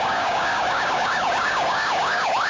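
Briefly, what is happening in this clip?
Police vehicle siren in a fast yelp.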